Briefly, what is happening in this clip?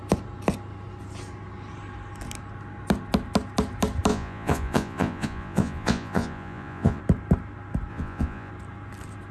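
Fingers tapping and rubbing the dry, floured crust of a round loaf of banana bread in a metal baking tray.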